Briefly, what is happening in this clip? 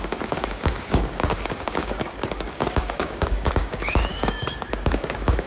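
Crowd-fired New Year's Eve fireworks: a dense, unbroken barrage of firecracker and rocket bangs.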